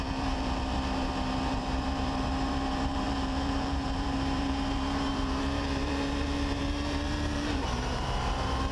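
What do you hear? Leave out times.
Kawasaki Ninja 300's parallel-twin engine running at a steady road speed under a heavy low wind rush.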